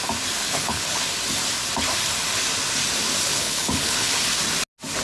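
Chicken pieces sizzling in a hot non-stick wok as a wooden spoon stirs them, with occasional knocks and scrapes of the spoon against the pan; the chicken is being browned in its masala (bhuna). The sound cuts out for an instant near the end.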